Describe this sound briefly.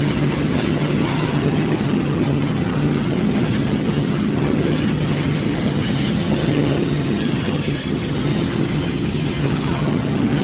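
Double-stack intermodal well cars of a CSX freight train rolling past: a steady, loud rumble and rattle of steel wheels on rail.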